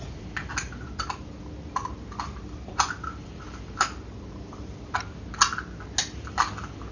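Small plastic toy tea-set pieces clicking and tapping against each other as they are handled: about a dozen light, sharp clicks at irregular intervals.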